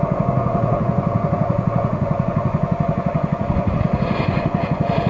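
A small boat engine running steadily, pushing the boat along, with a fast, even putter.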